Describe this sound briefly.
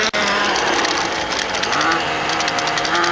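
Force-feedback joystick's small motors and gears whining and rattling as they push the stick around.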